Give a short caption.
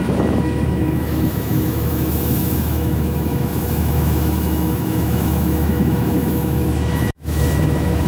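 Steady drone of a small ship's twin 540 hp Yuchai marine diesel engines under way, with wind buffeting the microphone.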